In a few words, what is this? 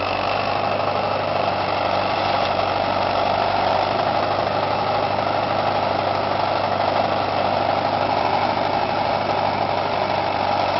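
tractor engine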